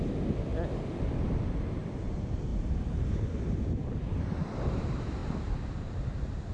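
Strong wind buffeting the microphone over the steady wash of surf breaking on the beach.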